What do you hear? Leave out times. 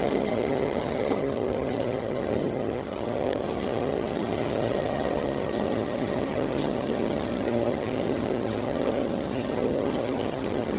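UTDC H6 subway car running between stations, heard from inside the car: a steady rumble with a constant whine, and scattered clicks of the wheels over the rail.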